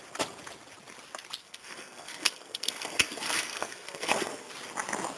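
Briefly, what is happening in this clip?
Footsteps crunching and scraping on the floor of a disused railway tunnel at a steady walking pace.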